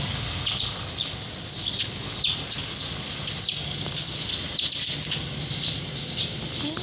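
Small birds chirping steadily in short high notes, a few a second, with a cat's brief rising meow about six and a half seconds in.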